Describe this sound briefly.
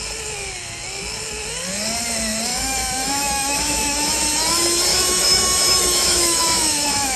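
LEGO Technic electric motor whining as it drives the gear train and wheels of a FWD/RWD/AWD mode selector mechanism.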